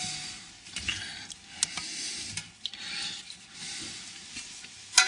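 Fingers turning a metal wing nut and washer on a toilet tank-to-bowl bolt against the porcelain: faint rubbing and scraping with scattered small clicks, and one sharper click near the end.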